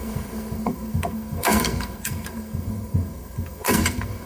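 Hand staple gun firing staples through batten tape into a wooden upright: two sharp snaps about two seconds apart, with a lighter click between them.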